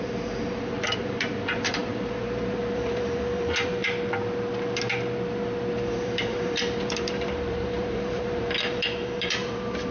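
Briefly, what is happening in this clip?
Torque wrench with a 14 mm socket ratcheting and clicking as it tightens the cylinder head bolts on a 1.3L Suzuki Samurai engine in stages, with scattered sharp metal clicks and clinks. A steady hum runs underneath.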